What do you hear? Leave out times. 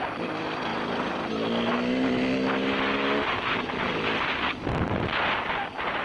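Dirt bike engine revving up and down repeatedly as it is ridden over a dirt track, heard from the rider's helmet.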